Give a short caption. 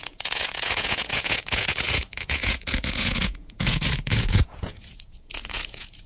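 Wide black hook-and-loop (Velcro) strips peeled apart again and again close to the microphone: a crisp, crunchy ripping.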